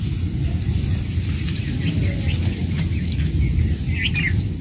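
Rural field ambience: a steady high insect drone over a low rumbling noise, with a few short bird chirps about four seconds in.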